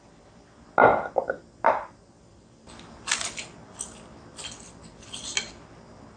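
A few knocks as a bundt pan is set down on the counter, the loudest about half a second in, then plastic cling film crinkling in several short bursts as it is stretched and pressed over the pan.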